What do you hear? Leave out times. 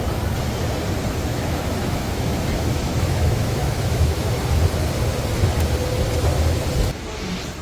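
Steady outdoor noise.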